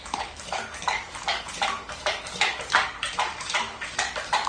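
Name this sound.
dog drinking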